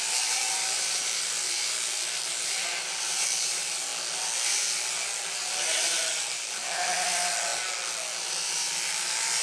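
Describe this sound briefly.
Many sheep bleating on and off over the steady buzz of an electric sheep-shearing handpiece cutting through a ewe's fleece.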